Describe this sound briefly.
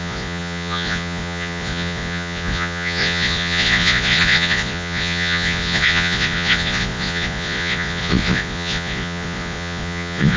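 A bird bathing in a shallow bird bath.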